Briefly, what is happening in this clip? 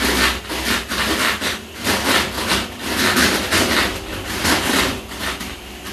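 Irregular rustling and scuffing from a person exercising in a lunge with one bare foot on an inflatable balance disc.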